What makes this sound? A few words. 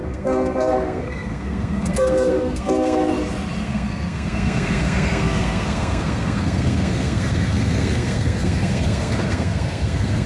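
train horn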